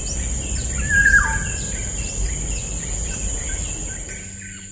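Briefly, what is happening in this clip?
Tropical forest ambience.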